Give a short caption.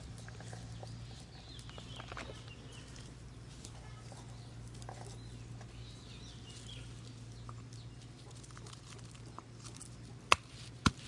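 Stone pestle pounding garlic in a stone mortar.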